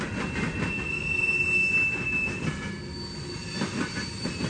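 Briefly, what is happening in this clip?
Freight train cars rolling past, wheels clicking and clattering over the rails, with intermittent high-pitched wheel squeals.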